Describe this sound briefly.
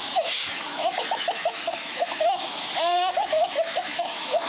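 A baby laughing in quick repeated bursts of high giggles and belly laughs.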